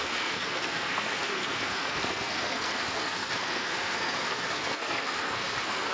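Small stream pouring over rocks: a steady, unbroken rush of water.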